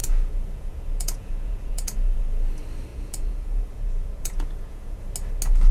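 Computer mouse clicking about eight times, several in quick pairs, over a faint low hum.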